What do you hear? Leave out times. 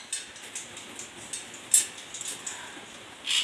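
Blue-and-yellow macaw giving short, harsh squawks.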